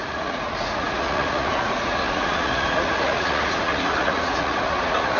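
Steady city street background noise: the hum of traffic with faint voices mixed in.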